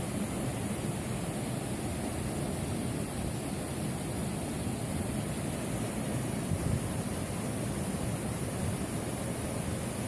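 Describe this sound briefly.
Waterfall pouring over a stone weir into a pool: a steady, unbroken rush of water, bright and hissy, with no change in level.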